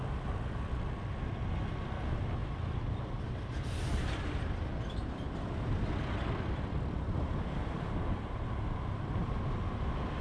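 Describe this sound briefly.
Street traffic: motor tricycles and motorbikes passing over a steady low rumble.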